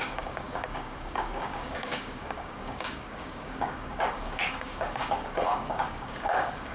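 Border Collie puppy gnawing a dried beef ear: irregular crunching clicks of teeth on the hard ear, the loudest a little under six and a half seconds in.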